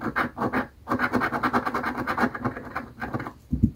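A quarter scraping the silver coating off a paper scratch-off lottery ticket: a few separate strokes, then a run of quick back-and-forth scrapes lasting about two and a half seconds before it stops.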